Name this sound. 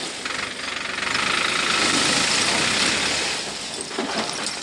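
tractor engine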